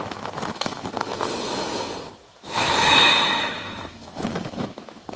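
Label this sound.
breathing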